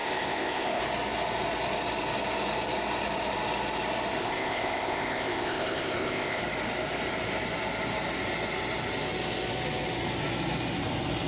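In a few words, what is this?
water pump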